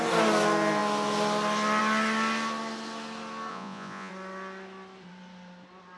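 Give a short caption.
Motorcycle engines running as the bikes ride past, each pass rising in level and dropping in pitch.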